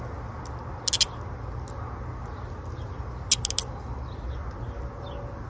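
Metal handcuffs and a bobby pin clicking as the cuff lock is worked behind the back: a short cluster of sharp clicks about half a second in and several more a few seconds later, over a steady low rumble.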